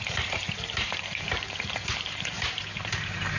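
Crinkle-cut knife chopping carrot rounds on a cutting board, a sharp knock about twice a second over a faint frying sizzle. Near the end the knocks stop and chicken drumsticks sizzle steadily in oil as they are turned in the pan.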